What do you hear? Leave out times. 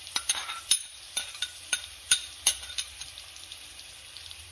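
Sliced shallots and garlic frying in hot coconut oil in a kadai, the garlic just added.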